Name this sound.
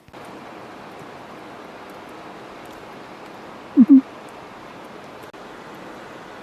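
footsteps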